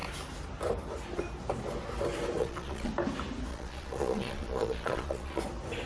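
A wooden model truck being turned and shifted by hand on a wooden tabletop: light rubbing and scraping of wood on wood, with a few short sharp knocks.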